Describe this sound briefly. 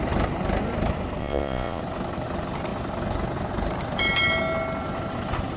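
Diesel tractor engines running steadily, a red Mahindra and a Swaraj 744 FE, with scattered clicks and knocks.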